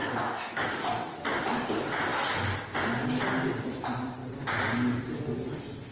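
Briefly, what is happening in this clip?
Table tennis ball clicking off paddles and the table in quick rallies.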